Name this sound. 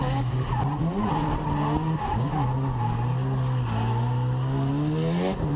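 race car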